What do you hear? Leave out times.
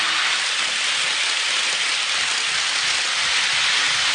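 HO scale model train rolling along the track: a steady hiss of wheels on the rails over a faint motor hum.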